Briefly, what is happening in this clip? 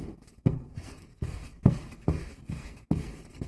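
Very soft rye sourdough being rounded by hand on a floured wooden board.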